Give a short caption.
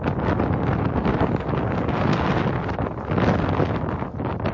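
Strong wind buffeting the microphone in loud gusts.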